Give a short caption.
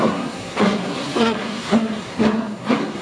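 BR Standard Class 4 steam locomotive 75078 pulling away: its exhaust chuffs come faster and faster, over a constant hiss of steam.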